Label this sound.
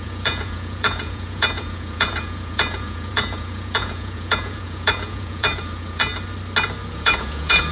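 differential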